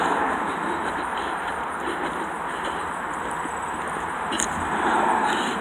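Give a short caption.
Outdoor walking noise picked up by a handheld camera.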